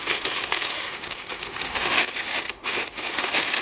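Crumpled newspaper rustling and crinkling as gloved hands pull it open and rummage through it, in an irregular run of crackles with a brief pause near the end.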